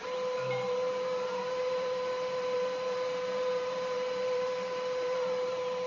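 Printer mechanism running with a loud, steady motor whine over a rushing noise.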